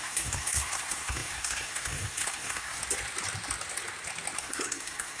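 Model trains running on the layout: faint, irregular clicking and light rattling of the wheels and cars on the track, with one sharper click about half a second in.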